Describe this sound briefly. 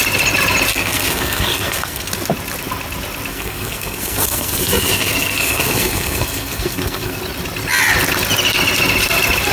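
House crows calling.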